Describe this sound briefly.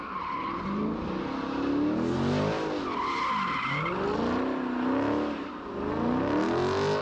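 Dodge Charger Scat Pack's 392 HEMI V8 revving up and falling back over and over while its rear tyres squeal without a break, as the car spins donuts.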